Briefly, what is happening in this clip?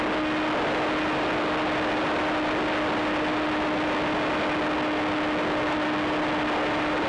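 Electric motor and propeller of a flying-wing RC model, heard from a camera on board.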